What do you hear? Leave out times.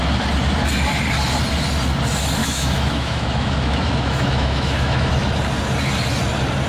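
A diesel-hauled freight train passing: the locomotives' low engine rumble moves off while a long string of freight cars rolls by, steel wheels running on the rails.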